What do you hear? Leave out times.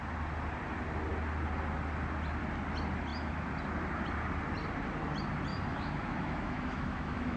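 Outdoor garden ambience: wind on the microphone over a steady low hum.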